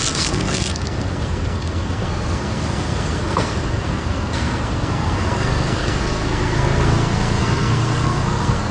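Steady street traffic rumble, with an engine hum that grows a little stronger in the second half and a single sharp click about three and a half seconds in.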